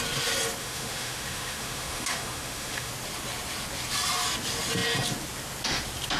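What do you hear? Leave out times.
Gloved fingers quietly rubbing and scraping through light oil sludge in the bottom of an engine oil pan.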